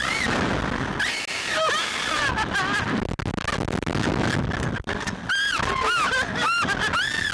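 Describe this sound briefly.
A woman and a boy screaming and shrieking over and over as the reverse-bungee thrill ride swings them about, many short high cries rising and falling in pitch, with wind rushing past the microphone.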